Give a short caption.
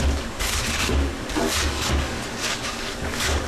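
Large kitchen knife chopping shredded vegetables on a wooden cutting board.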